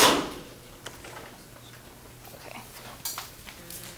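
A loud rustling burst of the camera being handled right at the start, then a few faint scattered clicks and shuffles over a steady low hum of room noise.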